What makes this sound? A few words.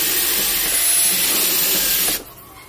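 power drill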